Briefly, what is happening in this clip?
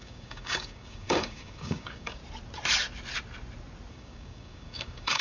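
Handheld craft paper punch (Everyday Label Punch) cutting through card stock.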